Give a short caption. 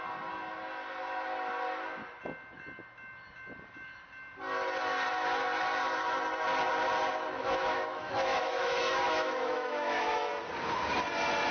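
Horn of a BNSF freight locomotive sounding as the train approaches.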